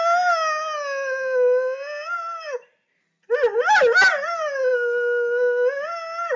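Lurcher howling: one long howl that fades out about two and a half seconds in, a short breath pause, then another howl that starts with a few quick rising yips, holds steady, and wavers up and down near the end. It is a separation howl, the dog calling for his absent greyhound companion.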